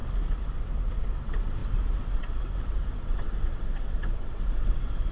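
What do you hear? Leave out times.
Fishing boat's engine running steadily under way, with water washing in the wake and a few faint ticks.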